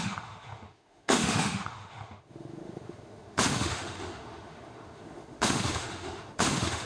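A home-made PVC-pipe combustion 'potato gun', lighter-ignited, firing five loud bangs at uneven intervals. Each bang is followed by an echo that dies away over a second or so. These are the blasts used to scare birds and nilgai off crops.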